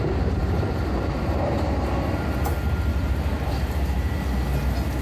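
Plasser & Theurer track maintenance machine running as it rolls past on the rails, a steady low rumble that slowly fades as it moves away.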